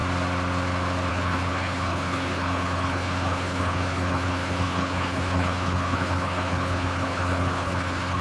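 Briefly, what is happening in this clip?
Petrol-engined inflator fan running steadily at one constant speed, blowing air into a hot-air airship envelope during cold inflation.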